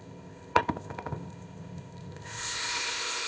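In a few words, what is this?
metalworking tools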